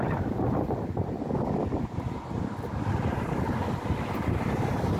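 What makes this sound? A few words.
wind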